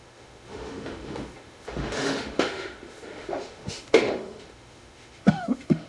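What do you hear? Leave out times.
Irregular knocks, scrapes and rustling as a shop-vacuum hose is handled and moved, with the vacuum itself switched off.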